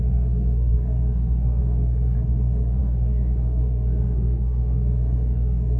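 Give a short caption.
Refrigerator running: a steady low hum, heard from inside the closed fridge.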